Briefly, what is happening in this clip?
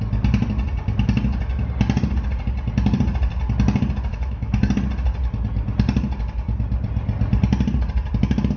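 Royal Enfield Classic 500 single-cylinder engine running at idle through an aftermarket Silmen chrome silencer, not a free-flow type, with a steady, even exhaust beat.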